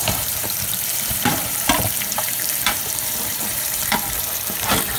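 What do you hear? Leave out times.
Tap water spraying onto blue crabs in a stainless steel sink, a steady hiss, with sharp clicks scattered through it as metal tongs knock against the shells and the sink.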